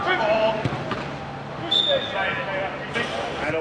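Players shouting and calling to each other during a five-a-side football game, with a few sharp thuds of the ball being kicked. A short high whistle comes about two seconds in.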